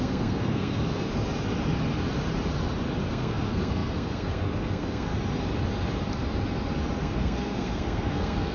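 Four Rolls-Royce Trent 900 turbofans of a Lufthansa Airbus A380-800 at climb power as the airliner climbs away: a steady jet roar with a faint steady whine, easing slightly near the end.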